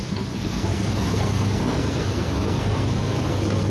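Two-jug bottle-washing machine running: a steady low motor hum with the hiss of water spraying over the spinning nylon brushes scrubbing the jugs inside and out.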